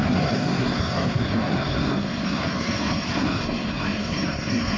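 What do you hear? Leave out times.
Turbine engine of a radio-controlled model jet running: a loud rushing roar with a high, steady whine.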